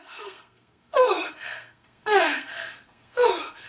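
A woman crying out in pain while clutching her abdomen. There are four short cries about a second apart, each falling in pitch and followed by a softer breath.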